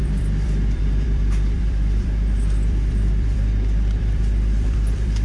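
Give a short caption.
Steady low rumble and hum of a Boeing 777-300ER's GE90 jet engines, heard inside the economy cabin.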